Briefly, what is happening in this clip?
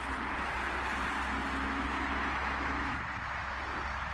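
Boeing 787-8 Dreamliner's turbofan engines at climb power just after takeoff: a steady rush of jet engine noise that slowly recedes as the airliner climbs away.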